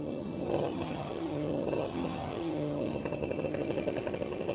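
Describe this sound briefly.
Motorcycle engine being revved in repeated throttle blips, its pitch rising and falling with each one.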